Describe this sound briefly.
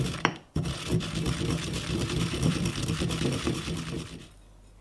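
Chicken pieces deep-frying in a pot of hot oil.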